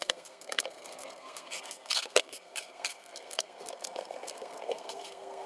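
Hands removing and handling small screws and parts on the metal frame of a laser engraver: a run of scattered small clicks and taps.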